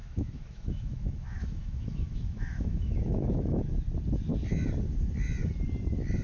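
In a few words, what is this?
bird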